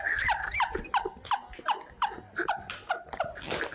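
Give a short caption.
A woman's high-pitched, squealing laughter.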